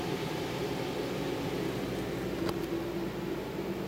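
Steady mechanical hum with a low drone, with one short click about two and a half seconds in.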